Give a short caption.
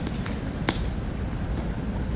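Hushed concert hall as an orchestra waits to play.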